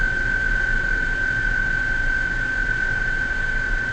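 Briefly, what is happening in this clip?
Offshore platform crane machinery running steadily: a low hum under a constant high-pitched whine, unchanging throughout.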